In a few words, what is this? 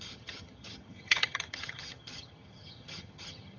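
spray paint can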